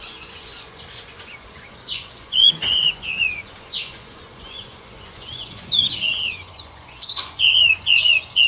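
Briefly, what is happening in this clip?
A bird calling over and over.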